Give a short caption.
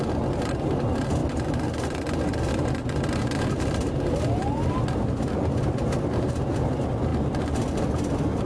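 Steady engine and tyre noise inside a patrol car cruising at highway speed, with a low hum running under a wide rush of road noise.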